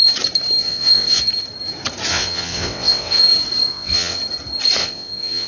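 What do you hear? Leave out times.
A small bell jingling at one steady high pitch, ringing again and again in step with a walker's footsteps: a bear bell carried while hiking. Crunching, clicking footsteps on the forest floor sound along with it.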